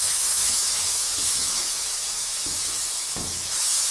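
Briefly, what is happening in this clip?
Onion, green chilli and spice masala sizzling and hissing in hot oil in a steel kadhai, with a little water just added to it. A steel ladle stirs it, giving small knocks and scrapes against the pan now and then.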